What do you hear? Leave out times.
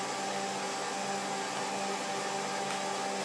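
Countertop blender running at full speed, puréeing a thick corn soup. It gives a loud, even whir that holds the same pitch throughout.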